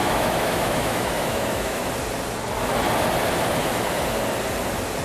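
Concept2 RowErg rowing machine's air flywheel whooshing under slow, steady rowing. The rush swells with each drive stroke, twice about three seconds apart.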